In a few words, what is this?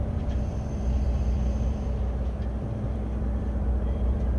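boat engine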